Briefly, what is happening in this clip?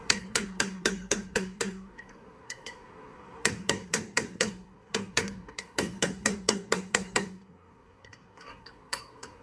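Hammer blows on a brass drift, driving a bearing onto a VW bus rear axle shaft at the gear reduction box.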